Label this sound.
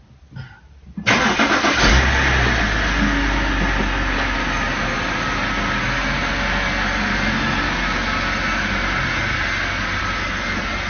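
car engine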